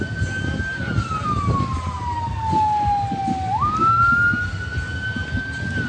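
Siren wailing in slow cycles: a quick rise in pitch, a held high note, then a long slow fall, repeating about every five seconds. Beneath it runs an uneven low rumble of background noise.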